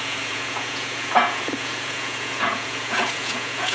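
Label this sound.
steering parts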